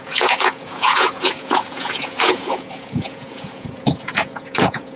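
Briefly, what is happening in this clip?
Clear plastic bag crinkling and rustling as it is snipped open with scissors and pulled apart by hand.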